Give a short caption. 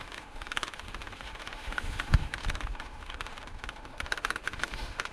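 A bicycle ridden over a bumpy dirt path: rapid, irregular clicking and rattling over a low rumble.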